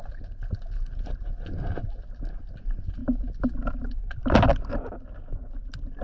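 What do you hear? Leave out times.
Underwater sound through a GoPro housing on a spearfishing dive: a steady muffled rush of water with scattered small clicks.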